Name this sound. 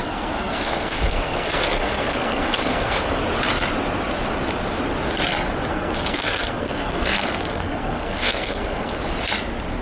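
footsteps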